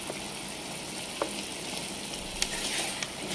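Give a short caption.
Potato sticks frying in oil in a pan, a steady sizzle.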